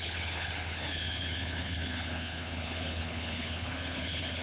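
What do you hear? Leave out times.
JCB electric rotary polisher with a foam pad running steadily on a car's painted bonnet: a continuous motor whine whose pitch wavers slightly as the pad is pressed and moved over the paint.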